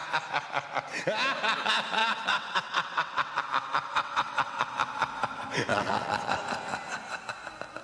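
Long maniacal laugh: a rapid, rhythmic run of 'ha-ha-ha' bursts, about five a second, that fades toward the end.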